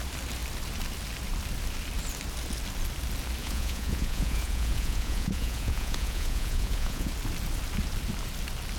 Morasko Nature Reserve, path crossing - anthill
intense rustle of a very active anthill. a morphing bed of ants covering a patch of about two meters. I picked up the sound of it already about 20-15 meters away. at first i thought it's a small rustling stream or a tree with shriveled leaves o that it is begging to rain to find this huge, bustling anthill only then. the recorder placed on two logs, very close to the ground. ants climbing the windscreen.
Suchy Las, Poland